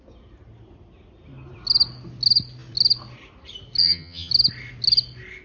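Cricket chirping: two groups of three short, high, trilled chirps about half a second apart, over a faint low hum.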